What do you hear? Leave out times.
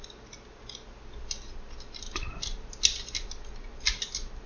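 Plastic parts of a Transformers Masterpiece MP-44 Convoy figure clicking and rubbing as a leg section is folded and collapsed together by hand: faint, irregular clicks.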